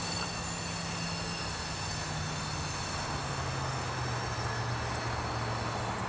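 A distant engine drone: a steady low hum that slowly falls in pitch, over a wash of background noise.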